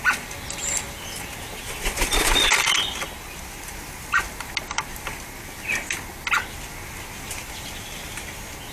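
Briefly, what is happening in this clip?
Small garden birds at a wire-mesh peanut feeder.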